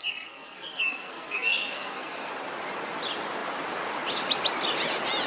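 Small waterfall rushing steadily, growing a little louder, with birds chirping over it: a few whistled calls near the start and a quick run of chirps about three and a half seconds in.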